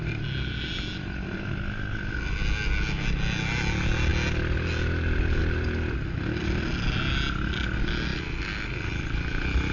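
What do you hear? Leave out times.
65cc two-stroke motocross bike engine revving up and down as it is ridden around a dirt track, heard close up from a camera mounted on the bike.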